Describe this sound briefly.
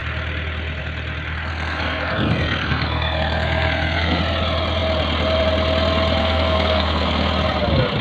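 Massey Ferguson 375 tractor's diesel engine running.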